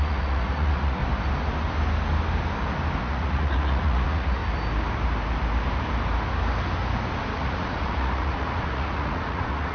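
Steady road traffic noise from a busy multi-lane city road: an even wash of passing cars with a low rumble underneath.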